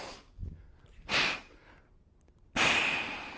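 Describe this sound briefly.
A man breathing hard and forcefully through heavy kettlebell clean-and-press reps with a 28 kg kettlebell.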